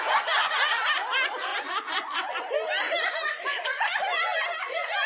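A group of women and children laughing together, several voices at once, mixed with a little chatter.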